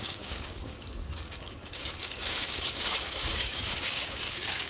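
Rustling and crinkling of clothing and packaging being handled, with a steady low hum underneath.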